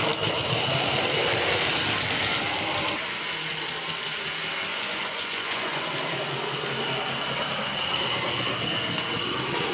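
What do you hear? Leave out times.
Hornby model trains running on the layout's track.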